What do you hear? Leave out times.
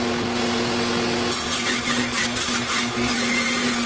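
Table saw ripping wooden boards into strips along the fence, about six passes in a row.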